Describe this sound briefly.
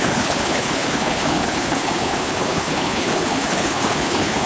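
Sea surf breaking and washing over a rocky shore: a loud, continuous rush of churning water.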